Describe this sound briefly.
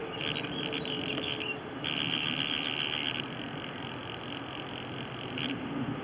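Steady distant jet roar of an Airbus A380 rolling along the runway.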